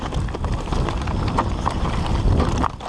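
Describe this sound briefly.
Mountain bike rolling fast down rough, rocky singletrack: tyres crunching over loose stones while the chain and frame rattle, with many small clicks and knocks over a steady low rumble.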